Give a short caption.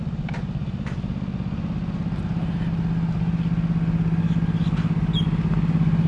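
A steady low mechanical drone that slowly grows a little louder.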